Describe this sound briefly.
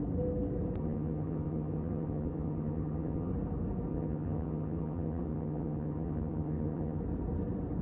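Cabin noise of a jet airliner in cruise, heard from a window seat: a steady, unchanging rush of engine and airflow noise with a low hum beneath it.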